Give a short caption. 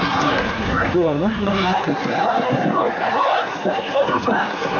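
Several voices talking and calling out over one another, loud and continuous.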